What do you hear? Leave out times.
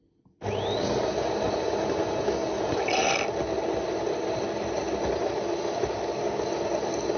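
Automatic espresso machine frothing milk and dispensing it into a glass mug for a cappuccino.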